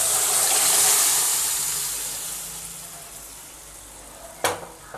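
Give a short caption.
Cooked green gram and its liquid poured into a pan of hot oil with fried shallots.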